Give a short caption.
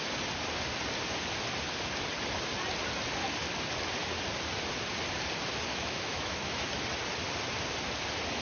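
Small waterfall pouring into a stream pool, a steady rushing of water with no letup.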